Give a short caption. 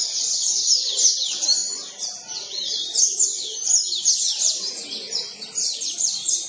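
A chorus of caged canaries and finches, among them black-throats, yellow-eyes and green singers, singing and chirping all at once.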